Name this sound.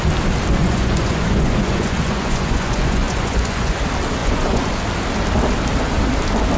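thunderstorm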